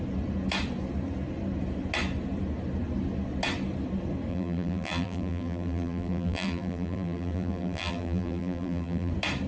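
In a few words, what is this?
metronome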